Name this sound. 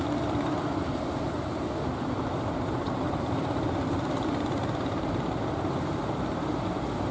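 boat engine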